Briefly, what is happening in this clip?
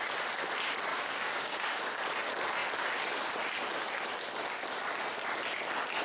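A room full of people applauding, a steady dense clapping that holds throughout.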